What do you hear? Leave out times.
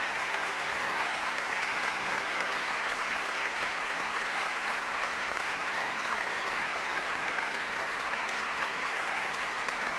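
A large audience applauding in a concert hall.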